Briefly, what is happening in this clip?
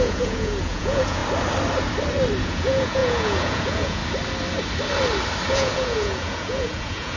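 A bird hooting.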